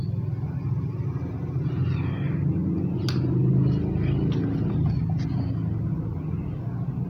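Steady low background rumble, with a few faint, sharp clicks around the middle.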